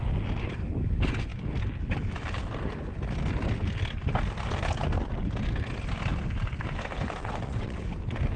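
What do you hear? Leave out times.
Mountain bike rolling fast along a dirt singletrack trail: a steady low rumble of wind on the microphone and tyres on dirt, with frequent sharp clicks and rattles from the bike over the rough ground.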